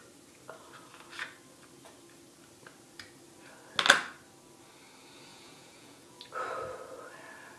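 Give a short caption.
Handling noises from a plastic dental floss dispenser and floss being pulled out and worked between the fingers.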